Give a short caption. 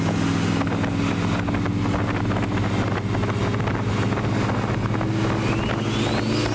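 Turbocharged LS V8 in a BMW E36 running at low revs as the car rolls along, a steady deep engine note.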